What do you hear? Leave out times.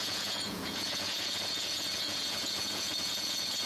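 Excavator running with an ALLU DH 3-12 screening crusher bucket's hydraulically driven TS32 drums turning as they crush and screen industrial waste. A steady high-pitched whine sits over the engine, with a couple of brief knocks along the way.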